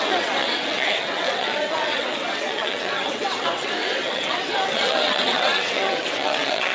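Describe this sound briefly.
Many people talking at once in a large room: a steady hum of crowd chatter in which no single voice stands out.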